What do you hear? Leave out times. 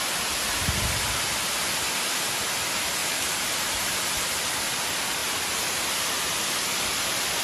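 Steady rushing hiss of a waterfall spilling down a cliff face into a pool.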